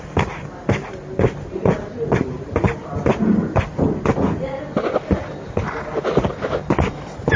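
A small child slapping her hands down on a hard surface in a steady beat, about two slaps a second, with bits of babble and a short rising squeal near the end.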